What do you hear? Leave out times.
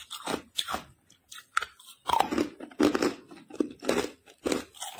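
Hard ice cubes crunched and chewed in the mouth.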